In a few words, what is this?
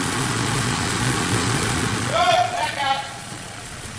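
off-road vehicle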